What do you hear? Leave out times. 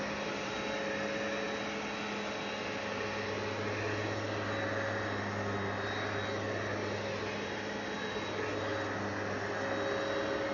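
Hoover Power Path carpet cleaner running.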